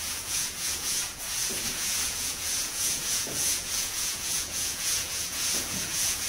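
Cloth duster rubbing chalk writing off a chalkboard. The wiping comes in quick, even back-and-forth strokes, about two or three a second, and is faint.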